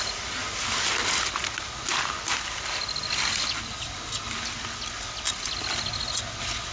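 Kitchen knife cutting the leaf stalks off a kohlrabi bulb: a few crisp snicks, the two loudest close together about two seconds in, half a second apart.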